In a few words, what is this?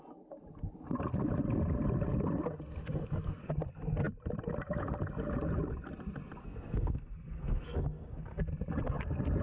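underwater water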